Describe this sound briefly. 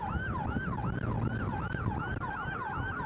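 Police siren in a fast yelp.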